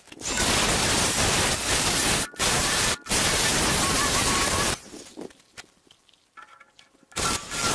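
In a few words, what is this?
power cutter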